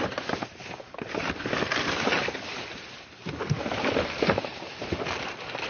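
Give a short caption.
Plastic bags and cardboard boxes rustling and crinkling as hands dig through trash, with irregular crackles and small knocks.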